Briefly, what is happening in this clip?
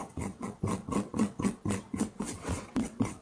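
Fingertips rubbing briskly back and forth over paper pasted onto a wooden printing block.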